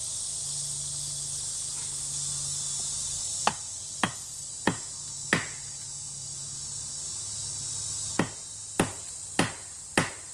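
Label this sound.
wedge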